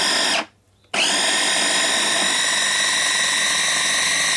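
Kenwood mini food chopper's electric motor and gear drive, pulsed once for under a second, then run for about four seconds. Each time it spins up quickly into a steady, high-pitched, screamy whine. The blade is now turning, with the drive engaging after a repair to its worn motor gear wheel.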